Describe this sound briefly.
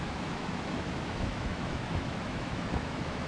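Steady rushing noise with an uneven low rumble beneath it.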